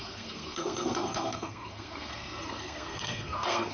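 Metal spatula knocked sharply against the rim of an aluminium kadai about five times in quick succession, then two lighter clicks and a short scrape near the end.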